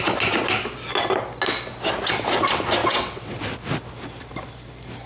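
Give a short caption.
A hand plane taking a few short passes on wood to fine-tune the fit of a cleat.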